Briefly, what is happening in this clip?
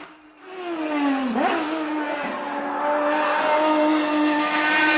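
Ferrari FXX Evolution's V12 engine at full throttle, pulling through the gears.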